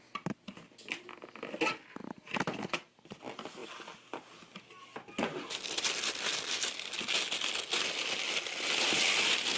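A cardboard shoebox being handled, with scattered knocks and rustles, then tissue paper crinkling and rustling continuously from about five seconds in, louder in the second half.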